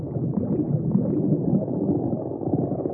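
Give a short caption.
Sound-designed logo intro.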